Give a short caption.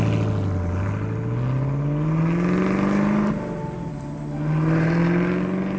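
A car engine accelerating hard.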